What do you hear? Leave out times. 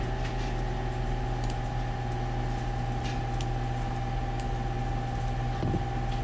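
A steady hum with several fixed pitched overtones.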